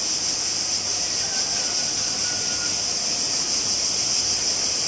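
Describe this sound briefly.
Dense chorus of insects chirring on warm evening air: a continuous high-pitched drone that never pauses. A few faint short whistled notes come through now and then.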